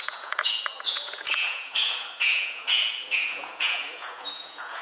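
Table tennis doubles rally: the celluloid ball clicks off bats and table in quick succession, about two strikes a second, ringing in a big hall. Players' shoes squeak on the sports floor alongside the hits.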